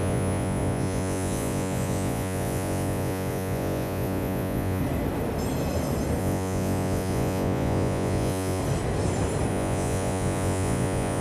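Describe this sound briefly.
Freight train cars rolling past: a steady rumble and rattle of steel wheels on rail.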